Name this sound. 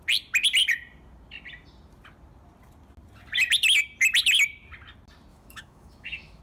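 bulbul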